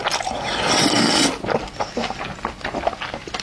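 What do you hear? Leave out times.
Close-up eating sounds from a person taking in a sesame-sauce-coated slice of fatty beef.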